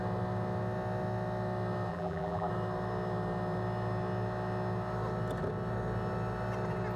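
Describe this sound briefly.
Tractor engine running steadily, heard from inside the closed cab as a continuous hum with a low rumble.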